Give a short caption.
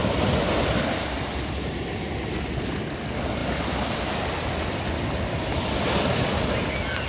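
Small surf waves breaking on a sandy shore and washing up the beach.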